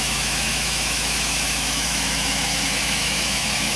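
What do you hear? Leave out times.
Pressure-washer flat surface cleaner running over block paving: a steady, loud hiss of the high-pressure jets from its spinning spray bar striking the bricks under the hood.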